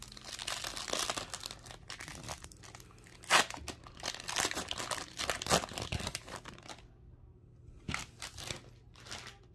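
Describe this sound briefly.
Foil wrapper of a Topps Gallery trading-card pack being torn open and crinkled by hand.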